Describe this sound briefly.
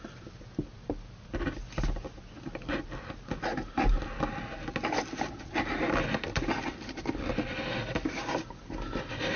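A tin can being cut open around its rim with a knife.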